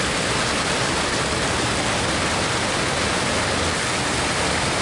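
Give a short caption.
Fountain water splashing down in a steady, even rush.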